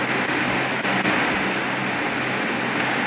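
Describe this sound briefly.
Sparse computer keyboard keystrokes.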